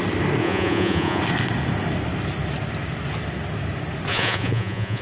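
Dry grass and weeds rustling and crackling as someone pushes through them on foot, with a louder crackle about four seconds in, over a steady low hum.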